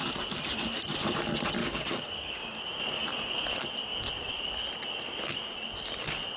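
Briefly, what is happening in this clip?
A wooden-handled fillet knife slicing and scraping through small panfish fillets on a wooden table.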